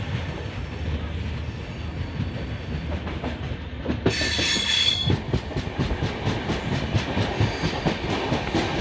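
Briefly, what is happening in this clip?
Jan Shatabdi Express passenger coaches running over the rails.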